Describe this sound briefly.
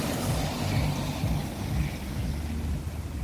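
A car driving past on wet asphalt.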